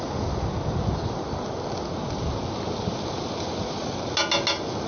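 Low steady sizzle of a pancake cooking in a pan over a wood fire, with three quick ringing metal clinks about four and a half seconds in.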